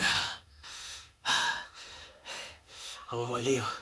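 A man gasping, taking about four sharp breaths through the open mouth against the burn of triple-spicy noodles, with a short vocal sound near the end.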